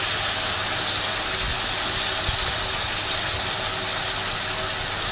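Watery bean-and-potato curry simmering in a steel karai over a gas flame, a steady bubbling hiss as the gravy reduces. It cuts off abruptly near the end, just after a low thump.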